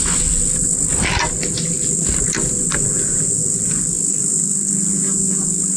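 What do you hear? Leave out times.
Steady high-pitched buzzing of insects in the mangroves, with a few sharp clicks and knocks from a spinning rod and reel being handled.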